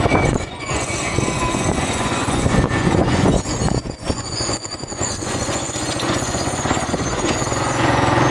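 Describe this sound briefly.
Motorcycle engine running under way through busy street traffic, loud and rough, with a few brief dips in level.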